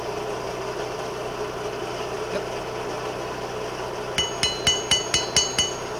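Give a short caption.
Coal forge's blower running steadily.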